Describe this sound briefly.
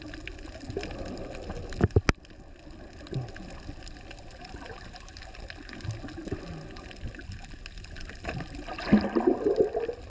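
Underwater sound picked up by a camera in its housing: water gurgling and bubbling around it.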